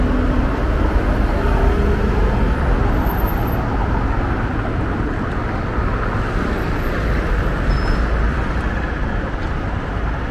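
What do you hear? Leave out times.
Steady road traffic on a busy city street: a constant rush of passing cars and other motor vehicles, engines and tyres, with heavy low rumble.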